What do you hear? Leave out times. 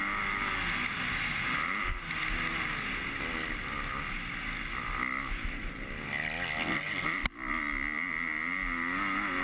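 250-class motocross bike engine heard on board, revving up and down over and over as it is ridden hard round the track.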